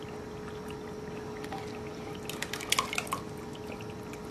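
Thick cooked dal being poured from a pot into meat gravy in an aluminium pressure cooker: a soft, wet pouring and splatting, with a few clicks about three seconds in and a faint steady hum underneath.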